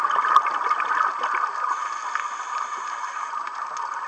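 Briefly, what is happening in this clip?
Scuba diver's breathing heard underwater.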